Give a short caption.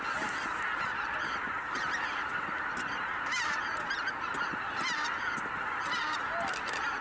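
A large flock of greater white-fronted geese calling in flight: a dense, unbroken chorus of overlapping honks.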